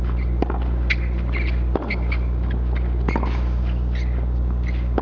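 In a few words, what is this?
tennis ball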